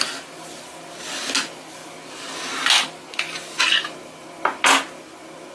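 Felt-tip marker rubbing back and forth on paper in swelling, scratchy swishes, broken by several sharp ticks and taps, the loudest about two and a half and four and a half seconds in.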